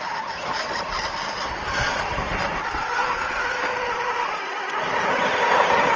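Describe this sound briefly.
Radio-controlled scale crawler truck driving over rocky dirt.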